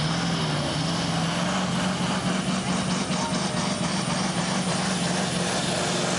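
Diesel engine of a modified 8.5-ton SuperSport pulling truck running at full throttle under heavy load while it drags the weight-transfer sled. The engine is loud and steady, its pitch holding nearly constant throughout.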